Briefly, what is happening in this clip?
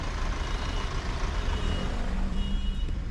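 Car engine idling with low road rumble as the car creeps forward in slow traffic.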